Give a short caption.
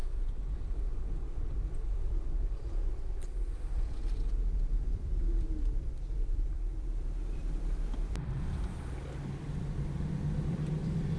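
Low road rumble inside a moving car.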